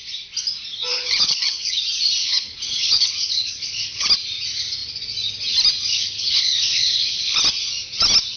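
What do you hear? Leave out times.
Young red-factor pineapple green-cheeked conures calling without pause, a dense high-pitched squawking chatter, with frequent short clicks and knocks throughout.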